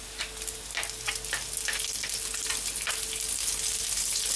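Garlic and butter sizzling in hot olive oil in a skillet, a steady crackling sizzle with frequent pops that grows a little louder. It cuts off suddenly near the end.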